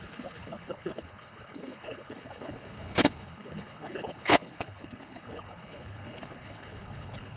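Tools and drawer-slide hardware handled at a plywood wardrobe carcass: two sharp knocks about a second and a half apart, with small clicks, over a steady low background rumble. The cordless drill is not running.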